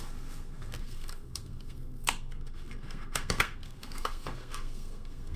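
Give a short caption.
Wrapping being cut and torn off a sealed hockey card box, crinkling and tearing in irregular spurts, with a few knocks and a thump as the box is handled.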